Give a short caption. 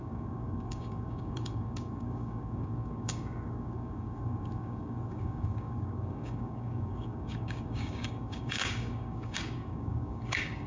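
Clicks and clacks of a Glock pistol being reassembled: a few scattered sharp clicks as the slide assembly is handled and seated.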